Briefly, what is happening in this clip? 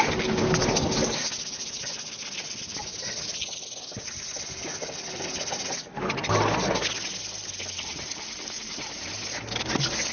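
600-grit emery cloth rubbed by hand over a 6-inch stainless-steel exhaust pipe, wetted with a little oil: a steady hissing scrape.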